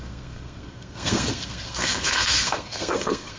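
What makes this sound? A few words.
paper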